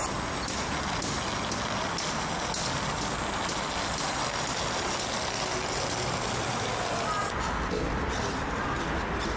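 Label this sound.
model airplane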